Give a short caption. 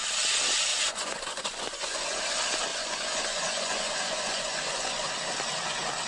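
Power ice auger drilling a hole through lake ice.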